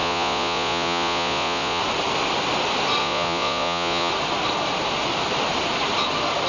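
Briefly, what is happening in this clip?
Steady rushing noise of falling water, even throughout.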